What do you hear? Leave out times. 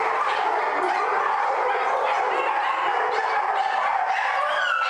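Dogs in chain-link kennel runs barking without a break, many at once.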